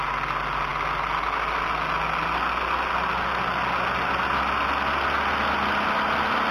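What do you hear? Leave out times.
Spectrum 4685 1250kV brushless motor and drivetrain of an Arrma Limitless V2 running on a 4S battery in a static bench test.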